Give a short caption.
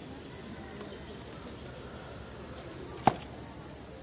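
Steady high-pitched insect buzzing.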